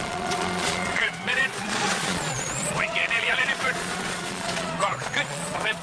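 A World Rally Car's turbocharged engine running hard at high revs on a gravel special stage, heard on board. Its pitch dips twice, around two and a half seconds in and again near the end, then climbs back, with a thin high whistle above the engine.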